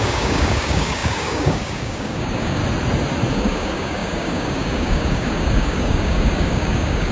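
A large waterfall, about 90 m high, pouring over rock: a steady, dense rushing of water that dips briefly in level about one and a half seconds in.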